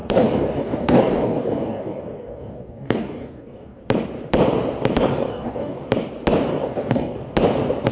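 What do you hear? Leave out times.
Devil's Dynamite DD5002 'Take My Load' 49-shot fireworks cake firing.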